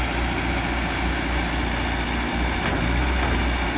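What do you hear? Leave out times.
Bobcat T595 tracked skid steer's diesel engine running steadily while the loader is worked.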